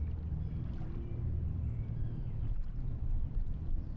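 Loud, steady low rumble with faint short high chirps above it.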